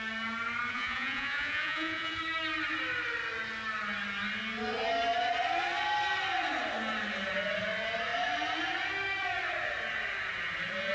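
Live rock band on an audience recording, playing long wailing tones that slide slowly up and down in pitch, two or three at a time, cresting every few seconds.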